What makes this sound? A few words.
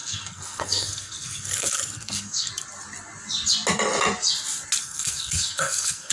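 utensils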